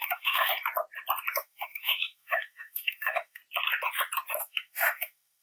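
Typing on a computer keyboard: a fast, irregular run of key clicks that stops about a second before the end.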